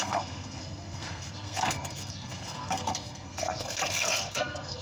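Galvanized iron pipe knocking and scraping against a metal basin of dirty water: a few separate clanks, the longest cluster about four seconds in.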